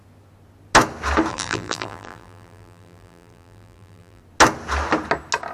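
Two pistol shots from a Glock firing .45 ACP 230-grain ammunition, about three and a half seconds apart. Each crack is followed by about a second of fainter cracks and clinks.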